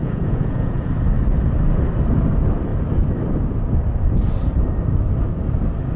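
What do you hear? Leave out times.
Motorbike riding along a road: a steady low rumble of engine, road and wind noise.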